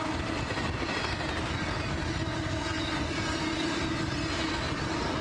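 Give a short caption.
Double-stack container cars of a freight train rolling past, the steel wheels giving a steady, loud rumble and clatter on the rails with a steady whining tone above it.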